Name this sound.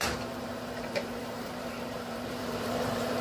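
frying food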